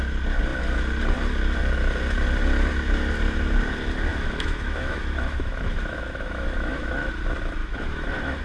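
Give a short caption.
Enduro motorcycle engines running and revving over a rough rocky trail, picked up by an onboard camera with heavy low wind rumble on the microphone and some clatter.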